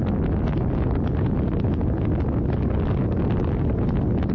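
Wind rumbling on an action camera's microphone as a Dodge Ram 3500 pickup drives along a gravel dirt road, with the truck's running and tyre noise underneath and frequent small ticks and crackles throughout.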